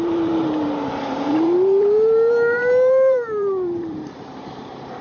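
A man imitating a whale call with his voice: long sliding hoots that fall, rise again and fall away, stopping a little after four seconds, over wind noise.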